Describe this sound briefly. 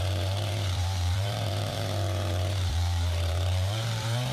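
Two-stroke gasoline chainsaw running at high revs while cutting through a very large log. The engine note dips and picks back up several times as the bar works in the cut.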